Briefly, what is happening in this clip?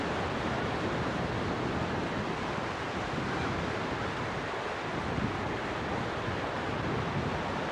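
Ocean surf breaking and washing ashore as a steady rush of noise, with wind blowing on the camcorder microphone.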